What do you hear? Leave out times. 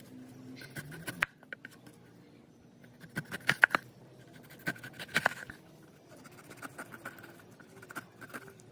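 Large chef's knife cutting and paring a fresh pineapple on a wooden board: repeated crunching, scraping cuts through the tough rind and juicy flesh, with sharp clicks as the blade meets the board.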